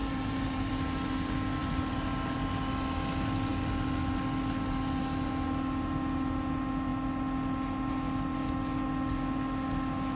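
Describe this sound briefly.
An engine running at a steady high speed with a constant whine.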